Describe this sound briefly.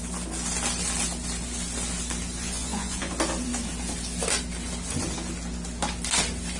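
Plastic bubble wrap crinkling and rustling in many short strokes as it is cut open and pulled off boxed items, with a few light knocks.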